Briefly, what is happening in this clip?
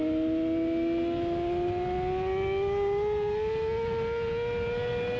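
A 600cc race bike's engine at racing speed, heard from on board over wind rush.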